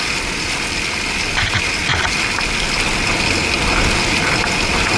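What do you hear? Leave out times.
Muffled riding noise from a bicycle-mounted action camera sealed in a waterproof housing, with irregular sharp clicks and knocks as the bicycle and camera mount jolt over the road surface.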